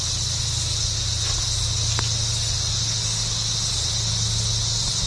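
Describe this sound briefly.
Steady, continuous high-pitched chorus of insects in the rainforest, with a low rumble underneath.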